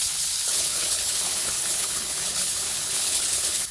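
Chicken fillets frying in a cast-iron skillet: a steady sizzling hiss that drops away shortly before the end.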